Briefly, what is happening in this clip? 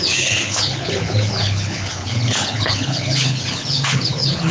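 Birds chirping rapidly in short high calls.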